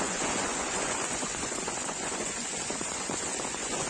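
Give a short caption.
Heavy monsoon rain pouring steadily, a dense, even hiss of rain falling on leaves and wet ground.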